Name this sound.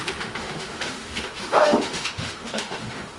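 dog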